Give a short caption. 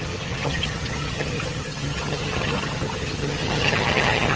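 Bhatura deep-frying in very hot oil: steady sizzling and bubbling from the oil around the dough.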